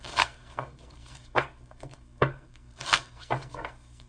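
A deck of tarot cards being shuffled by hand: about six short papery slaps at uneven intervals.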